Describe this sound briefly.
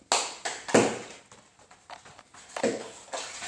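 A crumpled aluminium foil ball tapping on a laminate floor.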